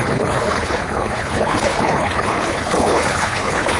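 Several people wading through shallow, near-freezing lake water, their legs and feet splashing in uneven steps, with wind buffeting the microphone.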